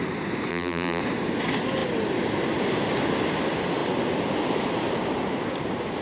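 Big shore-break waves breaking and washing up the beach: a loud, steady rush of surf.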